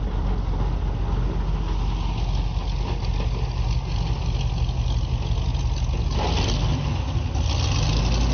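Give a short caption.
Airboat engine running at idle.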